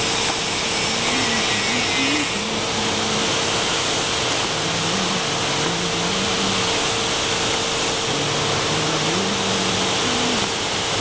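Steady, loud machine-like hiss of blowing air, even throughout, with a constant whine underneath and faint low wavering notes.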